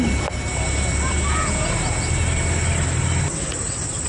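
Kitchen knife cutting through boiled potatoes onto a wooden chopping board: one sharp knock of the blade on the board about half a second in, and two fainter knocks near the end. Under it runs a steady high-pitched insect trill.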